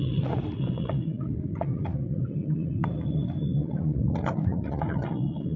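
Kadaknath chickens pecking grain from a plastic feeder: irregular sharp taps of beaks on the feeder, a few quick ones in a row, over a steady low mechanical hum.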